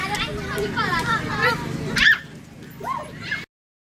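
Several people's voices talking and calling out, with one loud, high call about two seconds in; the sound then cuts off to dead silence shortly before the end.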